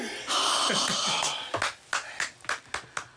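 A short whoop with a pitch that rises and falls, then about a second of loud cheering and shouting, then hands clapping at about five claps a second.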